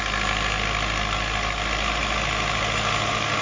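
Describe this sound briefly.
Belarus tractor's diesel engine running steadily under load, driving a wheat thresher through its power take-off shaft.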